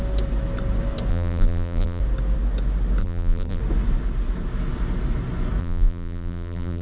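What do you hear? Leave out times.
Interior sound of a Skoda Fabia II's 1.6 TDI common-rail four-cylinder diesel driving slowly in city traffic: a steady low engine rumble whose pitch rises and falls as the car accelerates and slows, with tyre noise from the wet road.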